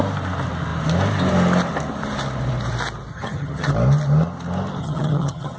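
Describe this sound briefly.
Suzuki Vitara's engine revving up and down again and again as it is driven off-road through mud, with stretches of hissy noise in between.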